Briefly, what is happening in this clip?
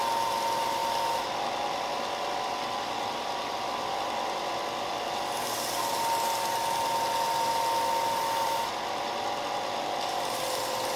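Shop Fox benchtop belt sander running steadily.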